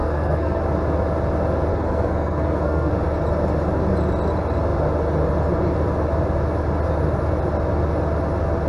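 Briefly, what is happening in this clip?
Cessna 208 Caravan's Pratt & Whitney PT6A turboprop engine and propeller running steadily at low power as the aircraft rolls on the ground: an even drone with a constant whine and a low hum beneath it.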